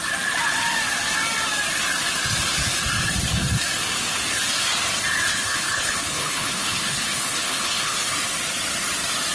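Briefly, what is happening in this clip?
Water jetting from a garden hose spray nozzle onto plastic toy cars in a plastic basket.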